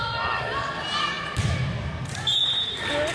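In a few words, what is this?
volleyball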